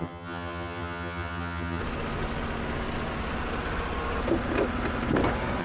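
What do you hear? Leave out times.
Steady low hum of a vehicle running, growing a little louder.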